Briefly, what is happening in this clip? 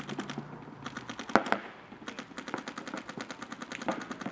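Paintball markers firing rapid, evenly spaced strings of shots, several strings broken by short pauses, during a point in play.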